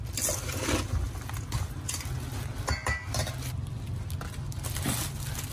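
A metal spoon tossing seasoned cut fruit in a stainless steel bowl, with scattered clinks and scrapes against the bowl and a cluster of sharp clinks about two and a half seconds in. A thin plastic bag rustles as it is opened, over a steady low hum.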